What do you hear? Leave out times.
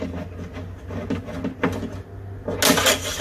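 Small irregular clicks and scrapes of fencing wire and a fuel-pickup nipple being worked through a plastic diesel-heater fuel tank.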